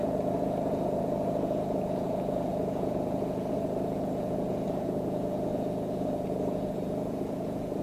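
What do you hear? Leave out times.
Small single-cylinder petrol outboard engine running steadily, pushing the boat along at an even pace.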